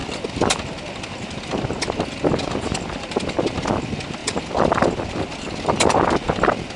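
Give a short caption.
Vintage stationary engines running slowly.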